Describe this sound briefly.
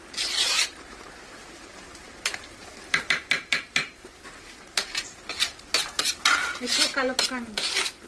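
Metal spoon stirring cooked chicken biryani rice in a large aluminium pot, scraping through the rice and clinking against the pot's side.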